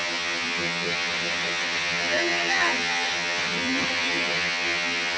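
Steady rush of falling water from a waterfall, a constant hiss, with faint voices talking underneath.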